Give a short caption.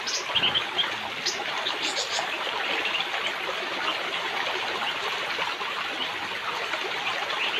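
Steady rushing and trickling of a forest stream.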